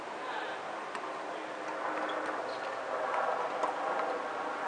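A tennis ball struck by a racket with one sharp knock right at the start, followed by a few fainter ball ticks over a steady background hiss.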